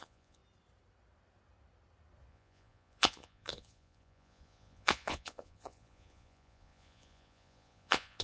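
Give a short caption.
Hatchet chopping into wood on a stump chopping block.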